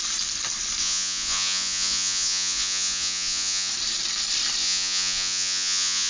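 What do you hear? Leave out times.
Pompano fillets sizzling in smoking-hot avocado oil in a stainless steel pan: a steady frying hiss with a few faint pops.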